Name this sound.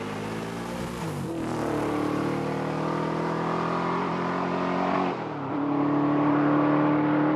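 car engine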